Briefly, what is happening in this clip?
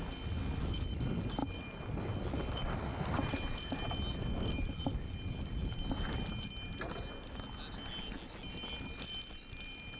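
Mountain bike riding fast over dirt singletrack: wind rumbling on the camera's microphone, with tyre noise and the bike's parts clattering and rattling over bumps.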